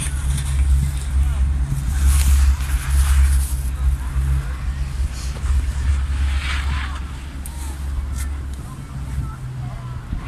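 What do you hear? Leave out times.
Chairlift running.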